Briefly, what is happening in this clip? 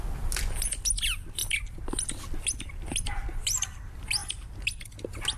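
A large dog panting.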